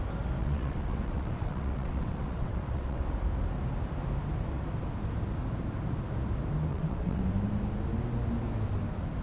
Parque Trianon - Tenente Siqueira Campos - Rua Peixoto Gomide, 949 - Cerqueira César, São Paulo - SP, 01409-001 - Ponte do Parque Trianon
O áudio da paisagem sonora foi gravado na começo da ponte dentro do Parque Trianon, em São Paulo - SP, Brasil, no dia 25 de abril de 2019, às 12:00pm, o clima estava ensolarado e com pouca ventania, nesse horário estava começando o movimento dos transeuntes de São Paulo na hora do almoço. Foi utilizado o gravador Tascam DR-40 para a captação do áudio.
Audio; Paisagem Sonora; Ambientação;Parque Trianon